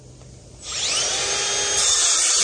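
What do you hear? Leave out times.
Wooden boards knocking and clattering as they are handled.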